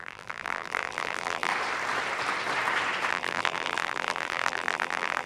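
Audience applauding: the clapping starts suddenly, builds over the first second, then holds steady.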